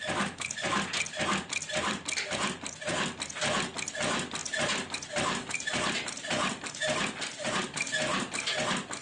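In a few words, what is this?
diesel engine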